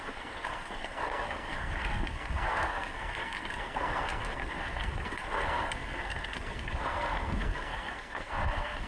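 Mountain bike ridden over a rocky dirt trail: tyres crunching on loose stones and the bike rattling, with heavier knocks about eight and a half seconds in and near the end, the last the loudest.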